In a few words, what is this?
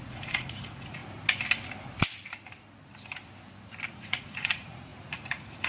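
marbles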